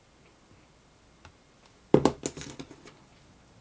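A sharp knock about halfway through, then a short run of lighter clicks and taps. This is hands handling a plastic glue bottle and small plastic buttons on a tabletop while buttons are layered onto glue.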